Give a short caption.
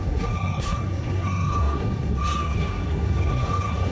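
Dump truck's backup alarm beeping at an even pace as the truck reverses with a chip spreader on its tailgate, over the steady low running of its diesel engine.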